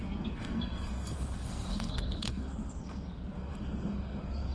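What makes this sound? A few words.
fishing cast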